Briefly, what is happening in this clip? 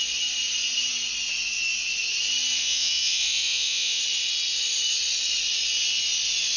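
Syma S110G mini RC helicopter in flight: a steady high-pitched whine from its small electric motors and coaxial rotors.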